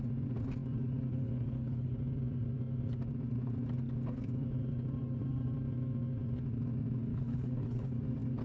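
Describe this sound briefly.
Hydraulic excavator's diesel engine running steadily under load while its bucket digs out a tree stump, with scattered sharp knocks and clicks as the bucket works the soil and roots.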